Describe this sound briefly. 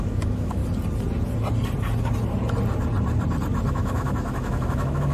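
Light scratching and rubbing on paper, over a low steady hum.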